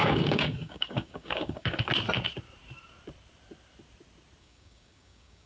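A quick run of light clicks and taps from hands handling a hardshell guitar case, lasting about three seconds, then a few faint ticks and near quiet.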